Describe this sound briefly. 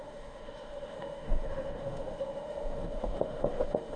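Underwater ambience picked up through the camera's housing while diving: a steady low hum with faint scattered clicks.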